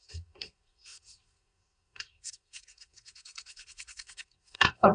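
A screwdriver tip working in a grip screw of a 1950s cast-metal cap gun revolver: a rapid scratchy scraping of about ten strokes a second, after a few light clicks. Near the end comes one heavier knock, the loudest sound.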